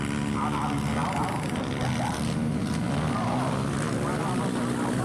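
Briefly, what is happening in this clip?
Several motocross dirt bikes racing, their engines revving up and dropping back as they take the jumps and corners, with the sounds of different bikes overlapping.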